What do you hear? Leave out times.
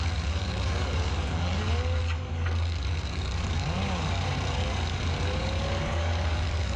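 Demolition derby car engines running and revving, heard close up from a camera mounted on a car, with a heavy steady drone and pitch rising and falling as the engines rev.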